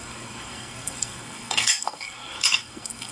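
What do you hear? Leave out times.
A metal spoon clinking and scraping against a ceramic bowl while scooping thick creamed spinach: a few scattered clinks.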